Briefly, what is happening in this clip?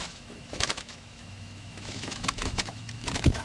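A small trapped bird flapping and scrabbling on a wooden windowsill against the window glass: irregular light knocks and wing rustles.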